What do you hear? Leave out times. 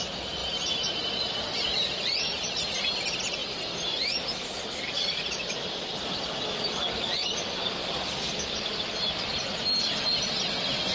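Many canaries chirping and singing, short high calls and rapid trills, over a steady background din of the show hall.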